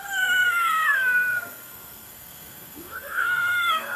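Domestic cat meowing twice: a long call that falls in pitch at its end, then a second, shorter call starting about three seconds in that rises and then holds.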